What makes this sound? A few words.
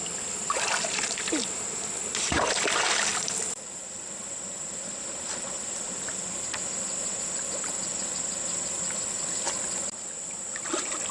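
water splashing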